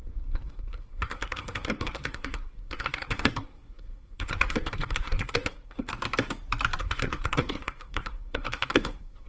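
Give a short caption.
Typing on a Tecware Phantom tenkeyless mechanical keyboard fitted with Gateron Yellow linear switches and thick Dolch keycaps.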